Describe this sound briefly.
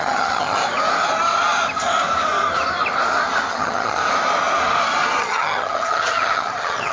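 A flock of caged laying hens clucking, many birds calling over one another in a dense, steady chorus.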